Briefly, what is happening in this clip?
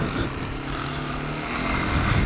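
1989 Yamaha Moto-4 250 ATV's single-cylinder four-stroke engine running while being ridden.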